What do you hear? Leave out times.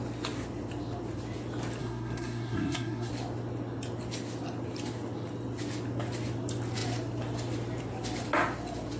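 Hand-eating from a stainless steel bowl: small clicks of fingers and food against the metal and mouth sounds over a steady low hum.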